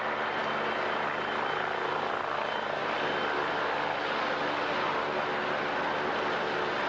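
A helicopter flying low overhead, giving a steady rotor and engine noise, mixed with the engines of heavy vehicles close by.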